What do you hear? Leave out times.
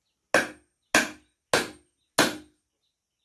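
Claw hammer driving nails into wood.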